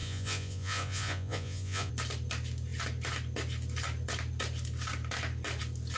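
A deck of tarot cards being shuffled by hand: a quick, irregular run of soft snaps and flicks as the cards slide and slap together, about three or four a second, over a steady low hum.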